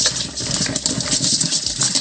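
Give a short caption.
Raw chicken pieces being tossed and rubbed by hand with turmeric in a metal bowl to wash them: continuous wet squelching with dense, irregular knocks of the pieces against the bowl.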